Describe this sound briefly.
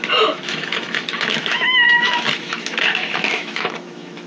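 Paper rustling and crinkling in handling as a rolled-up slip is unrolled, heard as a run of small crackles and taps.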